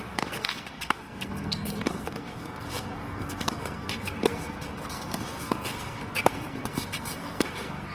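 Tennis balls struck with a racket and bouncing on a hard court, sharp pops roughly once a second, with sneakers shuffling on the court surface between shots.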